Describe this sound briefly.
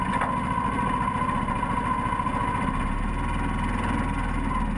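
Mini swamp buggy's engine running steadily at a constant pitch while its tyres churn and splash through shallow swamp water.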